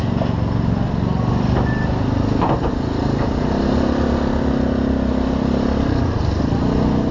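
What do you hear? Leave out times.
Viar Cross X 200's single-cylinder engine running at low speed as the motorcycle rolls along.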